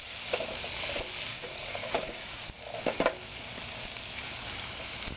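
Diced squash and vegetables sizzling in a nonstick frying pan while being stirred with a plastic spatula, with a few short scrapes and taps of the spatula against the pan over a steady frying hiss.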